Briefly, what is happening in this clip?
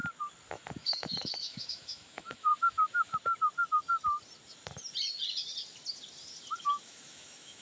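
Wild birds calling.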